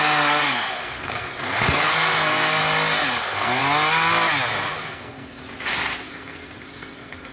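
Two-stroke chainsaw sawing a coconut palm trunk. It revs up three times, its pitch rising and falling between, then drops back to idle about four and a half seconds in. A sharp knock comes about a second later.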